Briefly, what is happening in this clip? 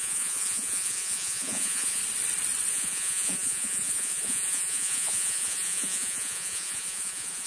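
Chopped green beans with onion and tomato sizzling steadily in oil in a frying pan, with a wooden spatula stirring and scraping through them.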